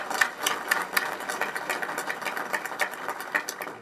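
Audience applauding, a dense patter of many hands clapping that thins out and dies away near the end.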